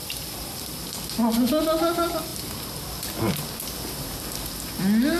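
Freshwater eel sizzling on a round tabletop grill pan, a steady faint hiss with scattered sharp pops. A person's voice sounds briefly twice, about a second in and near the end.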